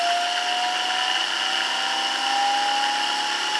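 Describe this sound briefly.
Homemade permanent-magnet rotor motor with switched drive coils, running on its front drive plate alone: a whirring tone that climbs slowly in pitch and grows louder as the rotor gathers speed, over a steady high whine. Driving the one plate sounds totally different from driving both plates.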